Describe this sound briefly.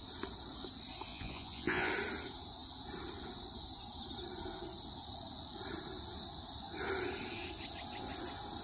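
Steady high-pitched chorus of insects chirring in the grass.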